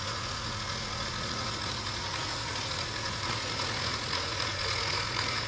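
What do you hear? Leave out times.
Wood lathe running with a hand-held turning tool cutting into a spinning magnolia blank.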